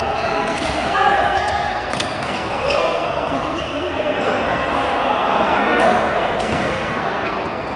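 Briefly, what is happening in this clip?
Badminton rackets striking shuttlecocks: sharp smacks at irregular intervals, ringing in a large echoing hall, over the steady chatter of players' voices.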